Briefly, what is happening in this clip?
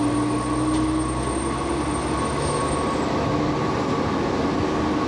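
Diesel railcar pulling away and gathering speed, heard from the driver's cab: the engine works under power.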